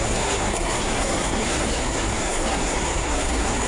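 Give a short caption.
Steady, even rain in the background.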